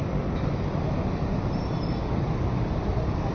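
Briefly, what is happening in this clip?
Steady traffic noise from motor scooters and cars crossing a railway level crossing: small engines running and tyres on the road.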